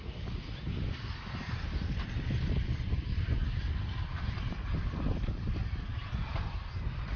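Uneven low rumble of wind buffeting the microphone, over a faint higher whir of electric RC off-road buggies racing on a dirt track.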